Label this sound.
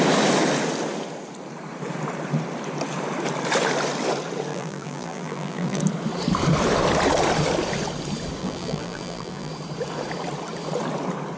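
sea waves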